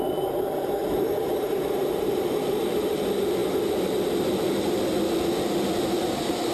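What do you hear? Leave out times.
A rocket motor heard from a camera riding on the rocket.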